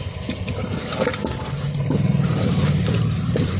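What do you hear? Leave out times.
Wooden spatula stirring and scraping pieces of meat in an aluminium cooking pot, with many sharp knocks against the pot, over a steady sizzling hiss of the meat cooking in its juices.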